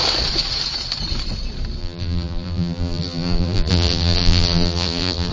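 Car cabin noise with a steady high whine, as a car drives into the side of a tram: a few sharp knocks about three and a half seconds in, then the sound cuts off suddenly.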